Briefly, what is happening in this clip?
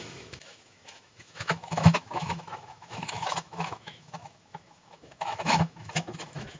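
Hands handling thin wires and a flat ribbon cable on a workbench: scattered light clicks, rustles and scrapes.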